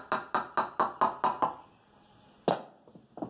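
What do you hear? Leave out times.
A piston being tapped down through a tapered ring compressor into an air-cooled VW cylinder with the wooden handle of a mallet.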